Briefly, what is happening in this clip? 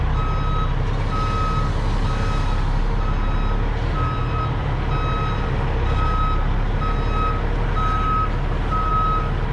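A heavy truck's backup alarm beeping at an even pace as the truck reverses, over the steady rumble of its engine heard from inside the cab.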